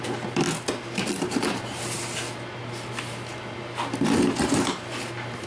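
Cardboard shipping box being opened by hand: a string of clicks and knocks, then scraping and rustling of cardboard and packing tape, with a louder burst of handling a little before the end.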